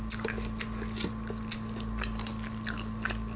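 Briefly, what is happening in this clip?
Close-miked biting and chewing of crisp crumb-coated fried paneer momos (kurkure momos), with many sharp crunches spaced irregularly. A steady low electrical hum runs underneath.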